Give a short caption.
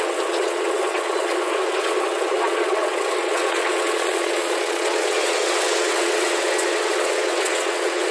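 Diesel engine of heavy earth-moving machinery running steadily, with a few short sharp knocks.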